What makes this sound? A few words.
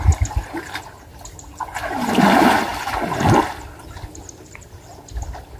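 water splashing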